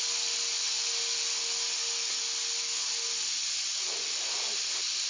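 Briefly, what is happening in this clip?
Loud, steady hiss of coolant spraying inside the enclosure of a Brother Speedio M300X3 5-axis machining center while it mills a part.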